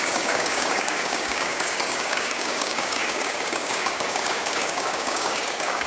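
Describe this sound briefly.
A large group applauding.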